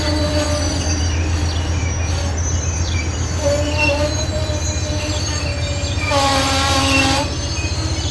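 Amtrak passenger coaches rolling past close by: a steady low rumble of wheels on rail, with squealing tones coming and going above it and a louder burst of tones about six and a half seconds in.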